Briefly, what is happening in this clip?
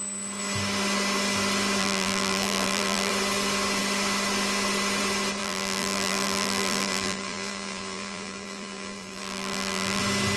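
Metal lathe running while a boring bar cuts out the bore of a piston blank: a steady motor hum with a high whine that comes and goes.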